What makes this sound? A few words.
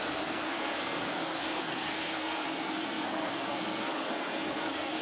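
factory machinery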